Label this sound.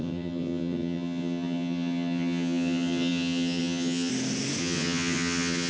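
pulling tractor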